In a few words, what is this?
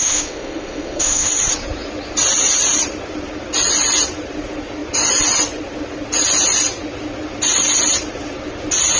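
airbrush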